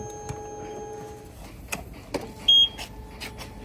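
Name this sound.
ATV electrics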